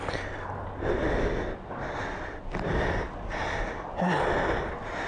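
A person breathing close to the microphone in irregular puffs, with a sharp click about three seconds in and a louder burst of noise about four seconds in.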